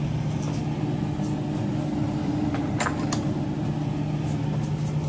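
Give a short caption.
A steady low mechanical hum.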